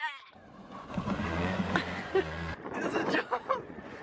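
A young man yelling and screaming with excitement, then a rough rush of wind on the microphone over a low hum from a small dirt bike. The hum cuts off suddenly, followed by a few more short yells near the end.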